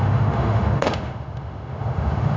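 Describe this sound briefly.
Sharp pops of a baseball smacking into leather gloves.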